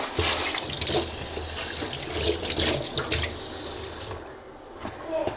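Kitchen tap running into a sink, with clatter of things being handled under it. The water stops about four seconds in, followed by a few light knocks.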